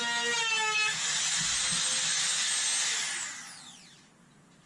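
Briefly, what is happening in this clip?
Handheld trim router starting up with a high, steady whine.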